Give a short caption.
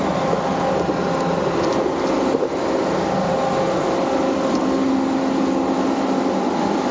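A snowboard sliding and scraping over packed snow, with wind buffeting the microphone.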